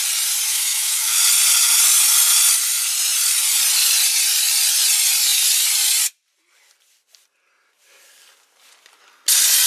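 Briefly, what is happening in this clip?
Air-powered undercoating gun spraying bar and chain oil onto a truck's frame, a steady hiss of air and oil mist in three long trigger pulls with short silent pauses between them.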